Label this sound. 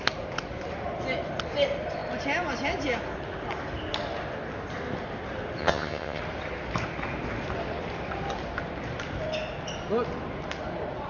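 table tennis ball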